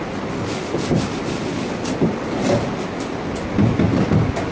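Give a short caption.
Cloth rubbing and wiping over the white plastic casing of a Daikin split air conditioner's indoor unit, a steady rustling scrub with a few knocks against the plastic.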